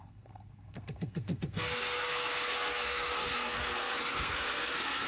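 A light turbine helicopter in flight: a loud, steady rush of rotor and turbine noise with one steady whine through it, starting abruptly about one and a half seconds in. Before it, a fainter short rising whir.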